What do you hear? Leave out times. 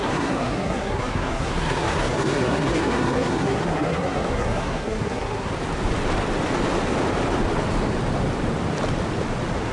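Ocean surf breaking and washing up the beach, with wind.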